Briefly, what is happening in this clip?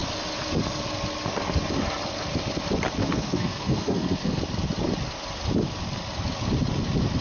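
Subaru Impreza WRX STI's turbocharged flat-four boxer engine idling, heard with the bonnet open, with an uneven pulsing beat.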